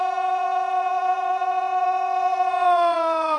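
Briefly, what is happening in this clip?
A football commentator's drawn-out "gol" shout celebrating a goal, held on one high note.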